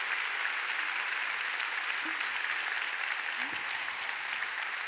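Large audience applauding steadily, with a few brief voices calling out from the crowd.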